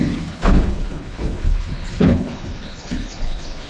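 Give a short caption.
Footsteps climbing a wooden staircase and walking on.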